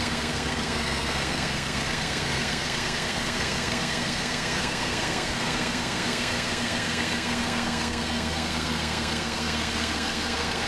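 A Chevrolet Silverado's 5.3-litre V8 idles steadily, just started after a radiator replacement so the refilled cooling system can circulate and warm up. The idle eases down slightly over the seconds.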